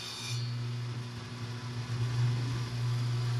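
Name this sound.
table saw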